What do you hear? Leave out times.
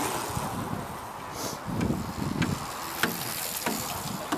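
Wind buffeting the microphone outdoors, with about five sharp, scattered clicks.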